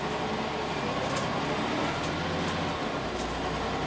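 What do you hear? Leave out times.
Scania N94UA OmniCity bus's five-cylinder diesel engine and drivetrain, heard from inside the saloon as the bus drives, its pitch rising as it pulls away and accelerates.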